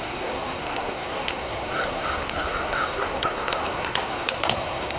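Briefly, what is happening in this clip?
Wood campfire crackling, with sharp pops scattered throughout. Behind it, a bird calls over and over in short runs of notes.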